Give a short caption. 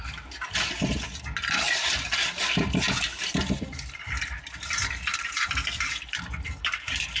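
Water splashing and sloshing as a hand rummages among live crabs in a shallow basin, with scattered clicks and scrapes.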